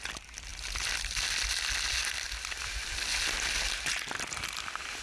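Rushing water and the rumble of a rider sliding fast down an enclosed water-slide tube, heard close on a body-worn camera and full of knocks and buffeting. About four seconds in it breaks into a burst of splashing spray as the rider hits the water at the runout.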